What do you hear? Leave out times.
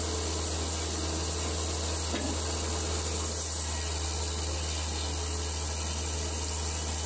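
Portable bandsaw sawmill running steadily, its band blade cutting a board off a cedar cant.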